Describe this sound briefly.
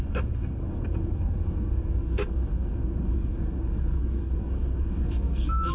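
Steady low rumble of engine and road noise inside a moving vehicle's cabin.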